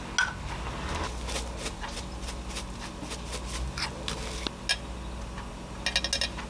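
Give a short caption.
Spoon and cutlery on a ceramic plate: scattered sharp clinks and taps.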